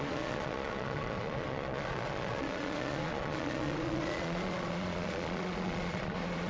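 Porsche 911 GT3 Cup race car's flat-six engine running hard at high revs, heard from inside the cockpit. Its pitch changes in steps during the first few seconds, then climbs slowly for the rest.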